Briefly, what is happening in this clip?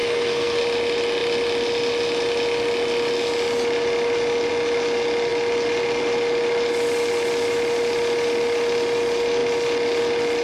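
Intorex CI 1500 hydraulic copy lathe running with a wooden baseball bat spinning in it: a loud steady machine hum with one constant tone, and a hiss above it whose higher part changes a few times.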